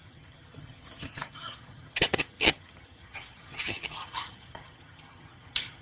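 Irregular sharp clicks and rustling, with the loudest, three quick clicks, a little over two seconds in. This is handling noise as the phone is moved about the car's interior.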